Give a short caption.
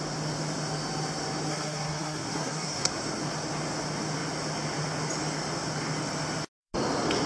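Steady rumble of a train running, heard from inside the passenger car.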